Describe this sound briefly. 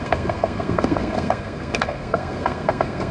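Silicone hose being worked by hand onto the fittings of an air oil separator.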